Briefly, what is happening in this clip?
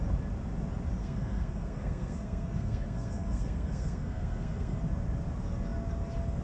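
City street traffic heard from a car's roof.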